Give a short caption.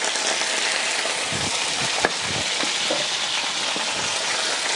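Chicken pieces frying in a clay cazuela: a steady sizzling hiss dotted with many small pops and crackles as the meat browns.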